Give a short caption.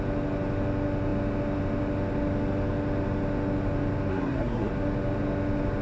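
ARV Super 2 light aircraft's engine and propeller droning steadily in flight, heard from inside the cockpit, with an even, unchanging pitch.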